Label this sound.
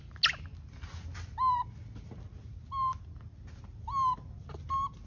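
monkey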